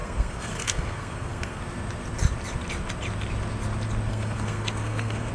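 Capuchin monkey chewing and biting into an apple: small, irregular wet crunches and clicks. A steady low hum comes in about halfway through.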